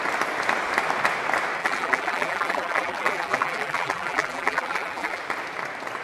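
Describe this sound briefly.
Audience applauding.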